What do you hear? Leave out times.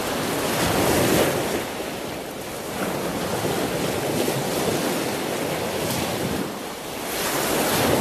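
Sea waves breaking and washing up the shore.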